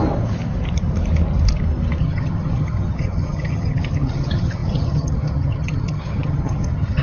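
A cat crunching dry kibble: a run of small, irregular crisp clicks over a steady low rumble.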